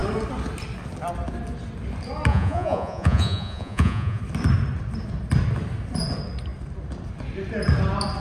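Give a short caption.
A basketball bouncing repeatedly on a gym floor as it is dribbled, with short high sneaker squeaks, all echoing in a large gym.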